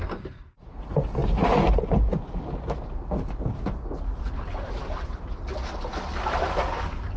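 Knocks, clatter and rattles of gear being handled aboard a small boat, loudest a second or two in, over a steady low rumble. Around six seconds in there is a stretch of sloshing, hissing liquid.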